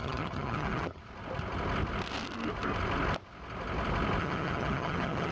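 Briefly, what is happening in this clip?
Fireworks going off: a run of sharp bangs and crackles from bursting shells.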